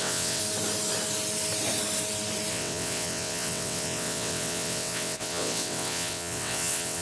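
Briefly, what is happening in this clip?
Compressed-air spray gun hissing steadily as it sprays finish.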